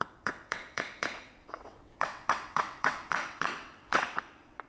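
A hammer tapping wire nails into a small wooden block, in two quick runs of light taps, about four a second, each with a short metallic ring.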